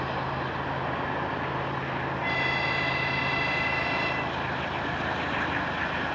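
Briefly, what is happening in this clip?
Distant TE33AC diesel freight locomotive (GE Evolution V12 engine) running as the train approaches, a steady low drone growing slightly louder.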